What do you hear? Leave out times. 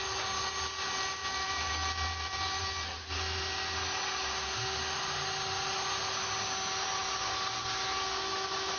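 DIY CNC router spindle running an end mill through a 3 mm milky-white acrylic sheet: a steady high whine over the hiss of the cut.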